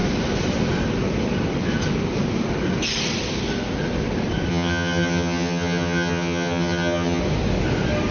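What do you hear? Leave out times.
Steady loud rumble of industrial plant machinery.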